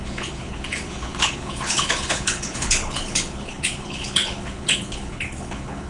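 Someone chewing a mouthful of raw beef sashimi: soft, wet clicks and smacks of the mouth, irregular and several a second.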